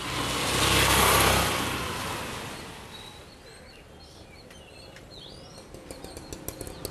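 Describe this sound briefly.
Street ambience.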